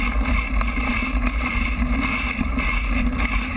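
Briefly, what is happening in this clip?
Mountain bike riding over a dirt track, heard through a bike-mounted action camera.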